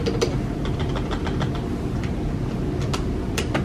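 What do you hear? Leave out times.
Typing on a computer keyboard: a few scattered key clicks.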